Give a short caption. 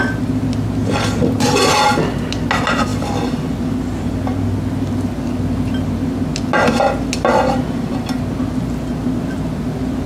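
Metal tongs scraping and clinking against a skillet as cooked meat is pushed out into a glass container, in short scattered clatters, over a steady low hum.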